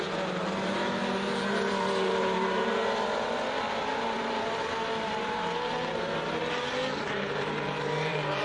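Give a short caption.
Several four-cylinder superstock race cars running laps on a dirt oval, their engines overlapping and rising and falling in pitch as they accelerate out of and back off into the turns.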